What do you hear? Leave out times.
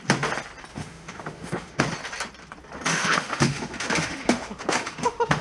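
A long-handled striking tool lands repeated hard blows, smashing glass and debris.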